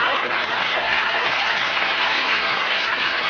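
Studio audience laughing and applauding, a steady crowd noise that holds at one level.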